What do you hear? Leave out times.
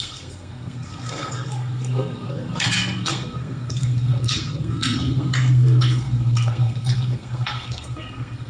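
Close-up eating by hand: chewing mouthfuls of rice and chicken curry, and fingers mixing the food on a steel plate. It is heard as many short, wet clicks over a low, steady hum.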